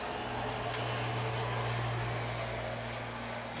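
A steady low mechanical hum that swells slightly toward the middle and eases back, with one faint click about a second in.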